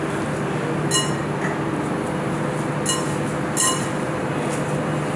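A glass mixing bowl clinks lightly three times as hands rub shredded kunafa pastry with butter and oil inside it, over a faint steady hum.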